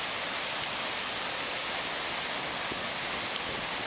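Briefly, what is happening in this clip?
A large waterfall runs with a steady rushing roar.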